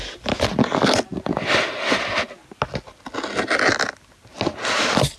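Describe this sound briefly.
Packing tape and cardboard packaging being torn and handled, in irregular ripping strokes with sharp clicks and knocks between.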